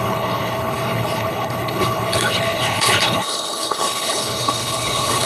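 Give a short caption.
Cooking sounds from a small metal saucepan: clinks and taps as a wooden spoon stirs a simmering soy-based sauce.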